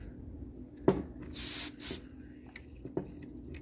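Canned compressed-air duster blowing two short hissing blasts through its straw onto a circuit board, the first about one and a half seconds in and a shorter one just after; the can is almost empty. A sharp click comes just before the first blast.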